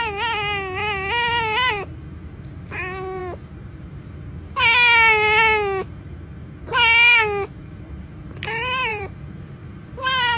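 Ginger cat meowing six times, the first a long, wavering call of about two seconds and the rest shorter.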